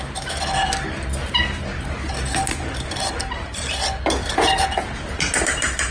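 A metal spoon clinking against a small steel bowl as it is stirred, in scattered clinks with a quick run of taps near the end.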